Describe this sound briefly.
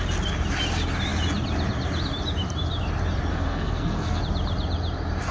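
Small birds chirping and trilling repeatedly over a steady low rumble, with a few brief splashes of water from a large carp shifting in a wet sling at the water's edge.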